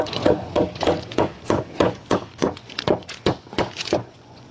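Hammer striking a wooden board in steady blows, about three a second, knocking nails out of the lumber; the blows stop about four seconds in.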